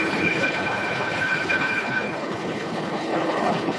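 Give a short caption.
Electric local train running at speed, heard from inside the passenger car: a steady rumble of wheels and running gear with a low even hum.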